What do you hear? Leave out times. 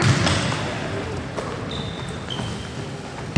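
Basketball being dribbled on a wooden sports-hall floor: a handful of separate bouncing thumps.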